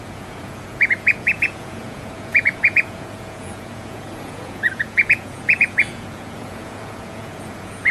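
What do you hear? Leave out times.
Duckling peeping.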